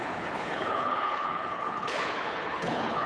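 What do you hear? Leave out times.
Ice hockey play: a steady rink noise.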